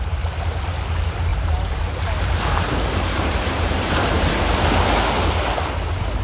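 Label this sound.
sea waves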